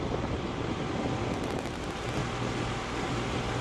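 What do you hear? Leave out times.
Carrier heat pump outdoor unit running steadily with a low hum.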